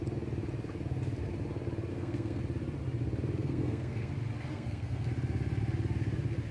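A small engine running steadily at idle, a low even drone, with one sharp click near the end.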